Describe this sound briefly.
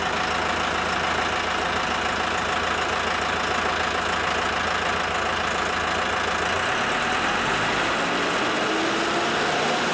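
Mahindra 8560 tractor's diesel engine running.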